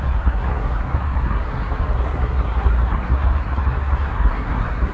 Binaural Walk, 2010-07-18, Botanical Gardens, Madrid
2010-07-18, Botanical Gardens, Madrid
This soundwalk was organized in the following way: one of the participants is
picking up environmental sounds through a pair of OKM Soundman in-ear binaural
microphones, while the other participant is wearing a pair of headphones
monitoring the sound environment picked up by the former. In a sense, one
participant can direct, modify, and affect the acoustic orientation and
perception of the other one. Halfway through the exercise, they swap roles.
The place - Madrids Jardín Botánico - was chosen because it is fairly to the
general traffic noise of the city, while still offering the occasional quiet
spot.
The soundwalk was designed as an exercise in listening, specifically for the
1st World Listening Day, 2010-07-18.
WLD World Listening Day